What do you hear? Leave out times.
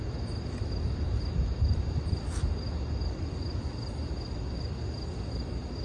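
Crickets chirping in a steady high trill on a summer night, over a constant low rumble.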